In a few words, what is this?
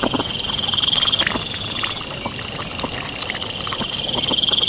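night chorus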